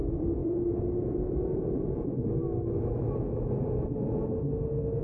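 Tokyu 9000 series electric train running, its early Hitachi GTO-VVVF traction equipment whining in two tones that climb slowly in pitch as the train gains speed, over a steady rumble of wheels on rail.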